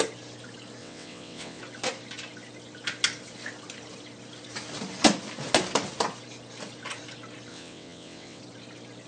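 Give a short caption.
Water dripping and spattering from a wet blue-and-gold macaw as it flaps and shakes out its feathers on an aquarium's rim: irregular light drips and ticks, with a few brief flurries. A faint steady hum runs underneath.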